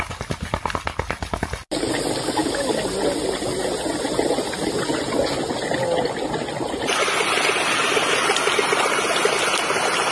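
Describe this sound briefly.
Muddy water bubbling and churning where gas wells up from the ground through a puddle, a low, rough, fluttering sound.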